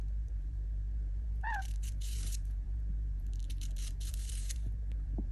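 Rainbow lorikeet giving one short chirp about one and a half seconds in, followed by two spells of harsh, scratchy rasping, the longer one near the end, over a steady low hum.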